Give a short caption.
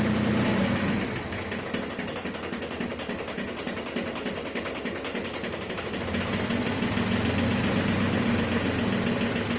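Yanmar YM1820 compact tractor's diesel engine idling steadily.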